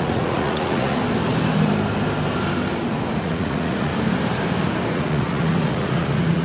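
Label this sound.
ambient noise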